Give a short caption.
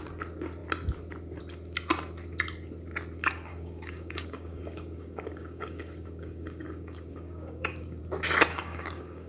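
Close-miked chewing and mouth sounds of a person eating okra soup and fish by hand, with many short, sharp clicks.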